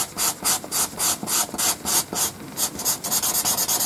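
A paper blending stump rubbed back and forth over charcoal on drawing paper to blend it: quiet, even strokes at about three a second, quickening to about six a second near the end.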